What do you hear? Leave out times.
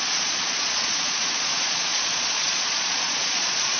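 Shallow stream running steadily over rocks and small riffles: an even rush of water.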